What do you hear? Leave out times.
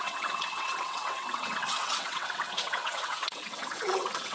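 Fish curry boiling in an open aluminium pan, a steady bubbling and popping.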